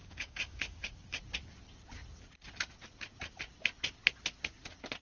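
Kitchen knife slicing a tomato on a plastic cutting board: a run of quick, light taps of the blade against the board, about five a second, with a brief break about halfway.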